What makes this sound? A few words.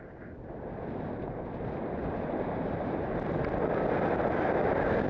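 wind noise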